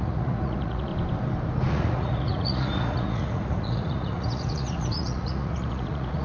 birds vs. excavators of a construction site close to the cemetery
the city, the country & me: april 10, 2013
Deutschland, European Union, 10 April 2013, 12:30